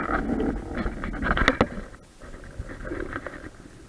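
Rustling and knocking as gear and waterproof clothing are handled in a small open boat, with two sharp knocks close together about one and a half seconds in.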